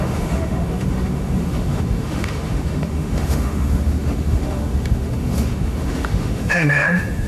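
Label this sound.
rumble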